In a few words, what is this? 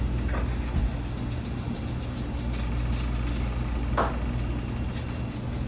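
kitchen items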